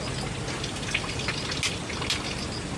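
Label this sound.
water tap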